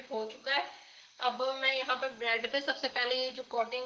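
A woman speaking quietly, with a brief pause about a second in.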